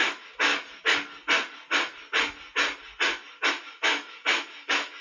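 Breath of fire: rapid, forceful exhales pumped out through the nose by the belly, in an even rhythm of about two and a half breaths a second.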